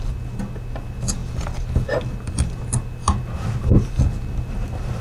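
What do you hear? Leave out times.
Small plastic clicks and knocks as the wheels of a Traxxas TRX-4M mini crawler are handled and pushed onto the front axle's hubs.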